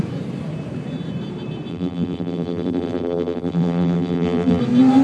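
Motorcycle engines running as a column of motorbikes rides along the street. From about three and a half seconds in, one engine's note climbs steadily as a bike accelerates toward the listener.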